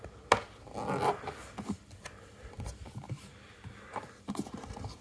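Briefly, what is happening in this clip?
Cardboard packaging of the Apple Pro Stand being opened by hand: card flaps and inserts rubbing.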